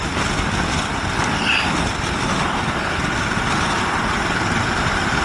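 Steady riding noise from a motorcycle on the move: a continuous rush of wind and road noise with the engine running underneath, picked up by a helmet-mounted microphone.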